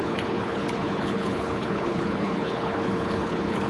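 Steady background machine hum with a couple of low steady tones and a few faint light ticks.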